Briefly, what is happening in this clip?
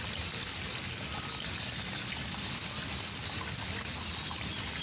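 Steady trickling of running water.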